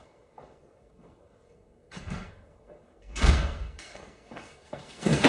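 Two loud thumps about two seconds apart, the second near the end, after a softer knock: cardboard moving boxes being handled and set down.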